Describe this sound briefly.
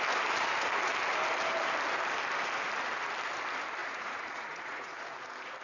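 Audience applauding, the applause slowly dying down.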